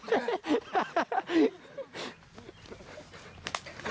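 Several young voices yelling and shrieking without words for the first two seconds or so, then quieter with a couple of short knocks, and more yelling just before the end.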